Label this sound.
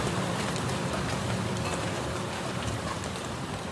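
rain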